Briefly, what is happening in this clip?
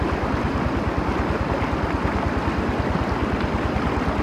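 Stream water flowing steadily, an even rushing noise.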